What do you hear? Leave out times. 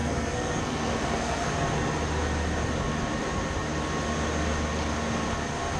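Steady, loud drone of running machinery.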